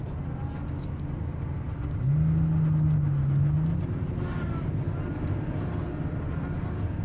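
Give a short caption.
Car running, a steady engine and road noise.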